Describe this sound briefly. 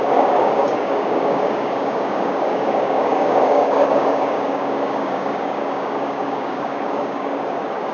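Running sound of a 583 series sleeper EMU motor car, heard from its vestibule deck. The wheels rumble continuously on the rails.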